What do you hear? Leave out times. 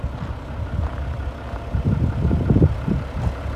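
Mitsubishi 6D15 inline-six turbo diesel idling steadily in a bus.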